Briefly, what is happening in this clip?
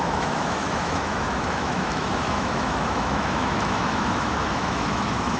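Steady rumbling hiss of riding a bicycle.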